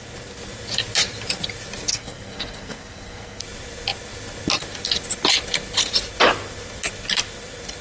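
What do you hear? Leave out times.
Scattered light clicks and taps of laser-cut plywood model parts being handled and pressed together by hand, at irregular intervals.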